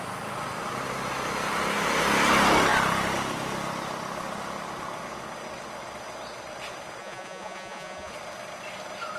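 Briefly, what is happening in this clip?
Road vehicles passing close by.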